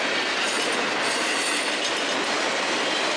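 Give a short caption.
A freight train's cars rolling past at track level: a steady clatter of wheels over rail joints, with short high wheel squeals several times.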